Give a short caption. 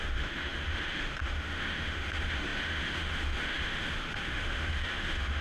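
Off-road motorcycle ridden at speed on a gravel track, heard from a helmet camera: a steady rush of wind and tyre noise over a low engine rumble. Several sharp knocks break through.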